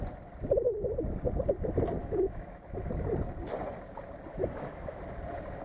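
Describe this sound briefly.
Nissan Patrol 4x4's engine revving and labouring, rising and falling, as it climbs a bank and wades through a shallow river, with water splashing around the wheels.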